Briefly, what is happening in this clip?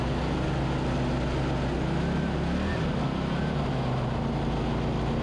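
Mud boat engine running at speed, a steady loud drone with wind and water rush.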